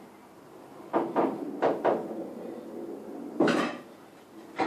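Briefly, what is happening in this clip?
Pool balls clacking: a dozen or so sharp knocks, some in quick runs.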